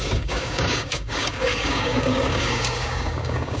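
Cardboard cake box being handled and opened, with a few sharp knocks in the first second and then soft scraping and rubbing. A steady low hum runs underneath.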